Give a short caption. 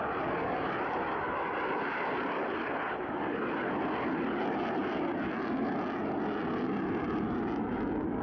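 Jet noise from a Mitsubishi F-2 fighter's single F110 turbofan as it maneuvers overhead with the afterburner lit.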